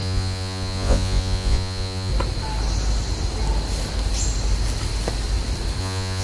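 Steady high-pitched insect hum holding one pitch, over a constant low rumble, with a few faint scattered clicks.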